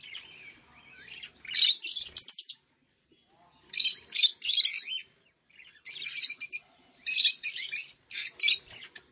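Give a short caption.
Caged budgerigars chirping and warbling in quick, broken bursts of chatter.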